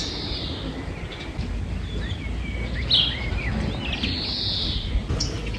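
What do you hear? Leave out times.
Songbirds calling in short chirps and gliding notes over faint outdoor background noise.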